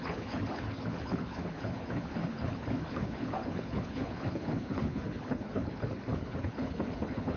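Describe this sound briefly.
Stone jaw crusher running and crushing rock: a continuous loud din of dense knocks and grinding as stone breaks between the jaws.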